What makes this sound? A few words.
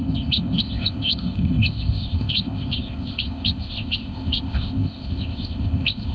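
chick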